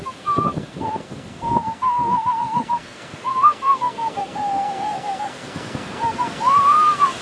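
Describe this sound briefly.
A person whistling a wavering tune, with surf and gusts of wind on the microphone underneath.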